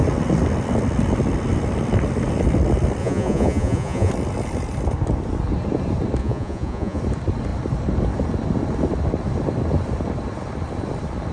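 Wind buffeting the microphone of a camera on a moving bicycle: a gusty, low rumbling rush that rises and falls throughout.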